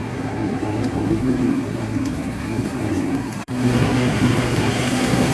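Steady road traffic: car and bus engines humming and tyres on a busy multi-lane avenue, with a momentary break about two-thirds of the way through.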